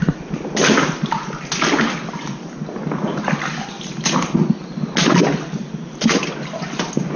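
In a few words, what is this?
footsteps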